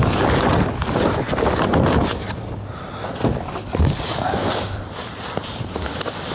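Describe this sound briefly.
Irregular footsteps with rustling and crackling, and scattered sharp clicks.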